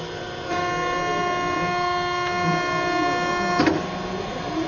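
Hydraulics of a CNC roll bending machine whining steadily as the forming roll is jogged upward. The whine starts under a second in and cuts off with a click nearly four seconds in, over the constant hum of the running hydraulic unit.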